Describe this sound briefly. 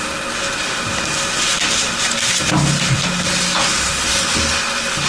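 Hands rubbing and handling a felted wool hat while a fabric band is wrapped around it, a rustling broken by scattered light knocks and clicks.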